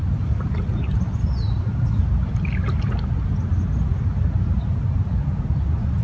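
Outdoor ambience: a steady low rumble, with a bird giving a short falling chirp twice, about one and a half seconds in and near the end, and a few faint clicks in between.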